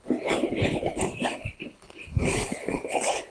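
Cardboard box being opened: scissors slicing the packing tape, then the cardboard flaps scraping and crackling as they are pulled open, a string of irregular crackles and scrapes with a short pause about halfway.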